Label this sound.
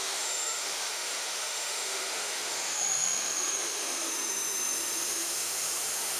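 cutoff saw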